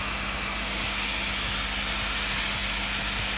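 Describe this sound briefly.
Steady whirring rush of dust-extraction sanding equipment running.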